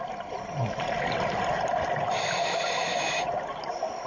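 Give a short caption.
Scuba diver breathing through a regulator underwater.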